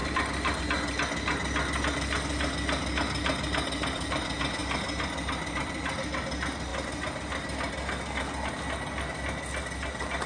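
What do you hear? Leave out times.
Small single-cylinder horizontal steam engine with a flyball governor, 2.75-inch bore by 4-inch stroke, running steadily under steam.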